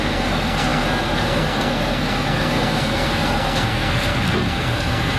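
Steady, loud rushing rumble of a commercial grill's exhaust hood fan, with a few faint metal clinks as the wire skewer racks of chicken are turned on the grill.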